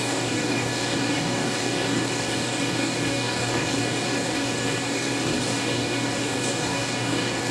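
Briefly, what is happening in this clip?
Okuma LB15 two-axis CNC lathe running under power, a steady machine hum and whir with several steady tones and no knocks or changes. It sounds smooth, the sign of a well-kept machine.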